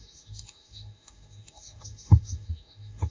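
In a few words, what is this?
computer mouse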